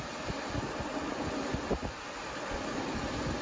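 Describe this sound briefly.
Squirrel-cage HVAC blower running as a shop fan, its outlet about two-thirds blocked by a board to cut the motor's current draw: a steady rush of air over a low hum, with uneven low buffeting.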